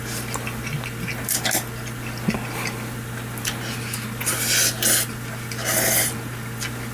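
A man eating spicy cup noodles: short hissing slurps as he sucks noodles in, about one and a half seconds in and again around four and a half and five and a half seconds in, with quiet chewing between them.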